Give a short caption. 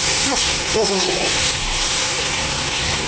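Garlic frying in hot oil in a steel frying pan over a portable gas burner, sizzling and spattering steadily, with a few sharp pops; the oil flares up into flames in the pan.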